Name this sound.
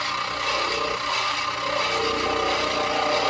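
milling machine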